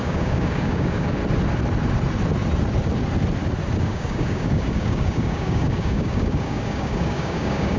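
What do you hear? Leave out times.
Motorcycle engines running steadily at highway speed, under a constant rush of road and wind noise.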